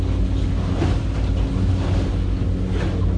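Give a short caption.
A motorboat's engine running steadily under way, with water rushing and splashing against the hull, heard from inside the cabin.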